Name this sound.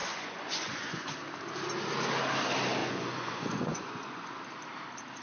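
car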